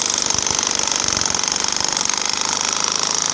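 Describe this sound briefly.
Hilti electric demolition hammer with a chisel bit breaking into a stone-and-mortar wall.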